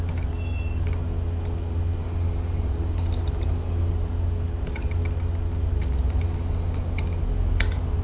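Computer keyboard keys and mouse clicks, scattered single clicks and short quick runs of them, over a steady low electrical hum on the microphone.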